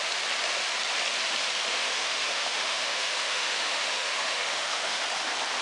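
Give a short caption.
Small waterfall splashing into a pond: a steady rushing hiss of falling water.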